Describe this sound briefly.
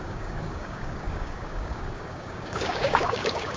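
Steady rushing of flowing river water, with two stretches of low rumbling.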